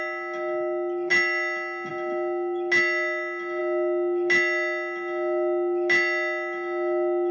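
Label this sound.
church bell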